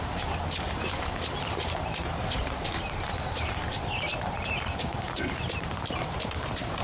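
A rapid, irregular series of sharp clicks and taps, roughly four a second, over a steady low rumble.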